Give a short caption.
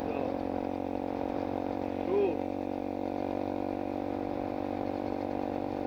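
Single-cylinder four-stroke engine of a 125cc SSR pit bike running under way at a steady cruising speed. Its pitch slowly rises as it pulls.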